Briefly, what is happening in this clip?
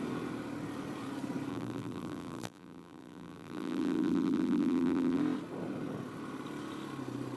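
Honda XR200 dirt bike's single-cylinder four-stroke engine running under way, its pitch repeatedly rising and falling with the throttle.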